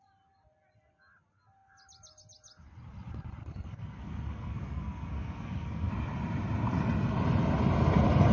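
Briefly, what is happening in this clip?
Indian Railways passenger express hauled by a WAP-4 electric locomotive approaches.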